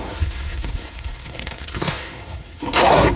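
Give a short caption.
A steel trowel repeatedly scooping wet, gravelly concrete from a mortar tub and scraping it into the hollow cells of a concrete-block wall.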